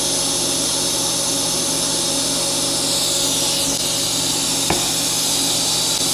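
Steady hiss with a faint low hum from a TIG welding setup on thin stainless steel. The arc goes out partway through without much change in the sound. One sharp click about five seconds in.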